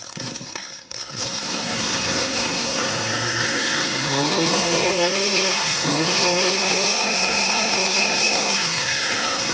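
Small two-stroke brush cutter engine, a 25cc unit, starting up, then revved: its pitch climbs, holds at high throttle with one brief dip, and falls back toward idle near the end. The steady strong revving is shown off as the sign of a powerful, well-running engine.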